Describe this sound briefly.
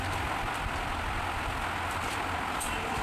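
Steady background rumble and hiss with a low hum.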